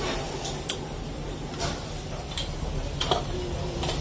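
Chai sizzling and bubbling as it froths up and boils over in a clay kulhad pre-heated in a tandoor, over a steady low hum. A handful of sharp ticks sound at uneven intervals.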